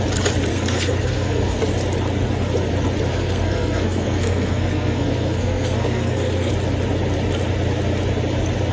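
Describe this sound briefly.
Steady rushing of a fast-flowing river current.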